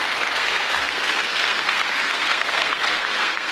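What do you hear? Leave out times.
Audience applauding steadily, a dense patter of many hands clapping at once, greeting a performer as he comes onto the stage.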